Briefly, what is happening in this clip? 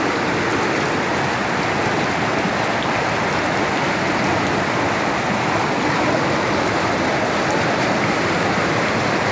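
Muddy floodwater rushing and churning, a loud steady noise of running water.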